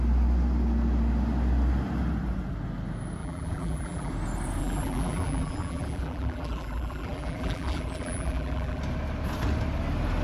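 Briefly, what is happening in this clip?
Natural-gas automated side-loader garbage truck running at the curb while its hydraulic arm lifts and dumps recycling carts.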